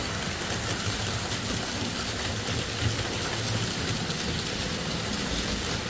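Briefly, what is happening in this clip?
OO gauge model goods train, hauled by a Bachmann Ivatt 2MT tank locomotive, running along the track.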